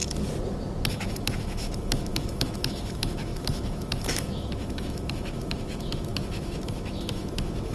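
Stylus writing on a tablet screen: a faint run of quick taps and short scratches as an equation is written out, starting about half a second in.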